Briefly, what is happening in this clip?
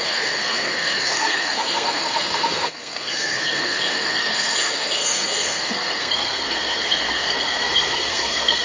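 Insect chorus with cricket-like trills: steady high-pitched trilling and repeated short chirps over an even hiss.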